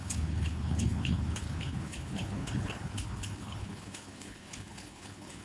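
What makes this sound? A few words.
ticking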